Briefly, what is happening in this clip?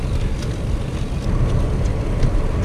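Wind buffeting the camera microphone on a moving bicycle, a steady low rumble of rushing air mixed with tyre noise on pavement.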